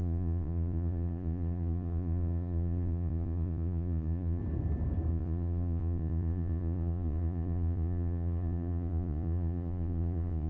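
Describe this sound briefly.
Airbus A320 cabin noise in flight after take-off: steady engine drone and airflow, with a strong low hum and a few steady tones that do not change.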